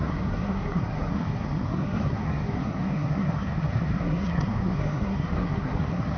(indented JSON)
{
  "title": "lemmer, vuurtorenweg: parkplatz - the city, the country & me: parking area vis-à-vis of a concrete factory",
  "date": "2011-06-20 19:33:00",
  "description": "noise of the concrete factory, carillon, lapping waves, birds\nthe city, the country & me: june 20, 2011",
  "latitude": "52.84",
  "longitude": "5.71",
  "altitude": "4",
  "timezone": "Europe/Amsterdam"
}